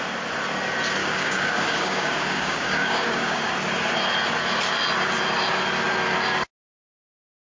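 Steady hissing outdoor ambience of a jungle trail, with a few faint high chirps, cutting off abruptly to silence near the end.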